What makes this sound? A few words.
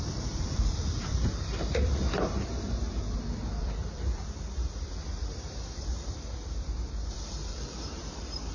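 car door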